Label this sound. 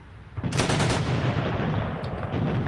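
gunfire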